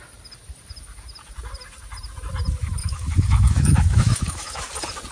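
A dog panting as it runs through grass close to the phone. The sound swells to its loudest about three to four seconds in.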